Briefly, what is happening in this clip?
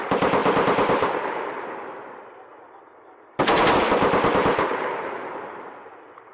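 Belt-fed machine gun firing about a dozen short bursts of rapid shots, each trailing off in a long echo.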